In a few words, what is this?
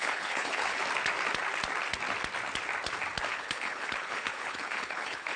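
audience applause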